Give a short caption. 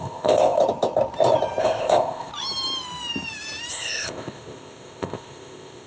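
Kittens mewing in a few high, wavering calls, among scattered sharp clicks and knocks as the litter moves about on the mother cat.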